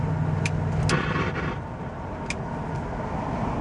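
Engine and road noise inside the cabin of a 1968 Camaro with a 327 V8 and two-speed Powerglide, under way, with a low steady hum. A few sharp clicks and a brief higher-pitched burst come about a second in.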